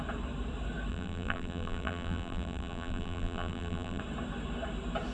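Scattered light clicks and knocks of a solar panel's frame and its screwed-on corner brackets being handled, over a steady background noise.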